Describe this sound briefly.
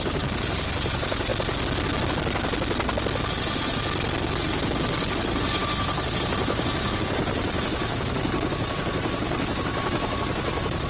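CH-47 Chinook tandem-rotor helicopter hovering, a steady, loud rotor beat with a high, even turbine whine over it.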